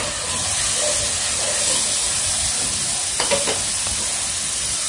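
Sliced pork loin hitting hot oil with sautéed onions in a wok: the sizzle jumps up as the meat goes in and carries on steadily. A few light clicks come about three and a half seconds in.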